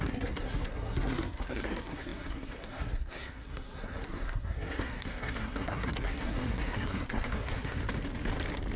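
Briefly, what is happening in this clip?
A mountain bike riding down a rocky dirt trail, heard through a GoPro's microphone: steady wind rumble on the mic and tyre noise on dirt and rock, with frequent clicks and rattles from the bike over bumps.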